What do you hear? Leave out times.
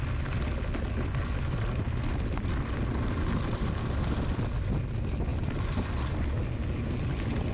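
Steady wind rumble on the microphone of a camera riding on a moving mountain bike, with the bike's tyres rolling over a dirt and gravel trail underneath.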